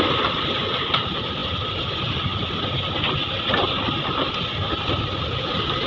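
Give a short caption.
Sumitomo SH350 hydraulic excavator at work.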